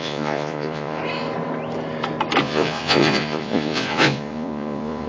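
A boat's motor humming steadily, with a cluster of sharp knocks and clatter from about halfway in.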